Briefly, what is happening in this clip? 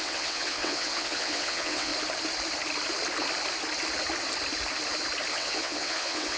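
Shallow creek water trickling and babbling over rocks, steady.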